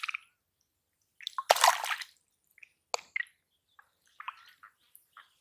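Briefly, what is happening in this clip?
Muddy water splashing and squelching as an arm gropes for a catfish inside a small flooded hole in the ground. There are a few separate splashes.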